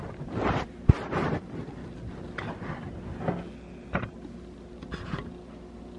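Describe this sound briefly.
Handling noise from the hidden camera being set in place: rustling and bumping against the camera.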